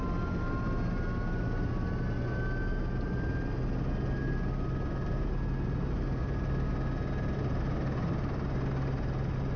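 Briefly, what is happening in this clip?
Helicopter turbine engine and rotor running on the ground, heard from inside the cockpit.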